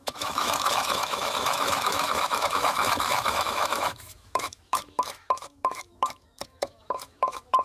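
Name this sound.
mortar and pestle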